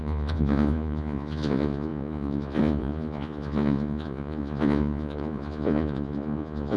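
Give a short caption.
A diesel railcar running at speed, heard from inside the car: a steady rumble and hum.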